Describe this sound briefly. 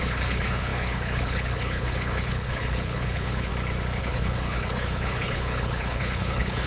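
Compact tractor's engine idling steadily.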